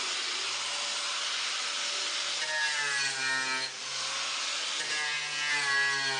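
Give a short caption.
Angle grinder with a stringer bead (knotted) wire wheel running continuously, scouring heavy rubberized undercoating off car underbody sheet metal down to bare steel. A steady motor whine sits over a harsh hiss of wire on metal, and the pitch sags and recovers several times as the wheel is pressed into the work.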